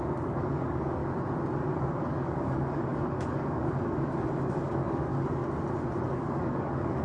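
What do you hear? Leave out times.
Steady cabin noise inside a Boeing 737 MAX 8 airliner on descent: an even drone with a low hum from its CFM LEAP-1B turbofan engines and the rush of air along the fuselage.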